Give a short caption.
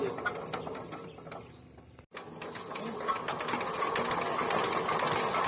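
Single-cylinder horizontal diesel engine of a two-wheel walking tractor being started.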